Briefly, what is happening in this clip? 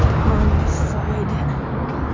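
Road traffic on a city bridge: a steady wash of car noise, swelling louder several times as vehicles pass close by.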